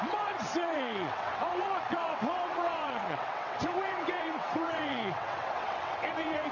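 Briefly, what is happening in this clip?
Packed baseball stadium crowd roaring in celebration of a walk-off home run, with individual fans whooping and yelling over the din.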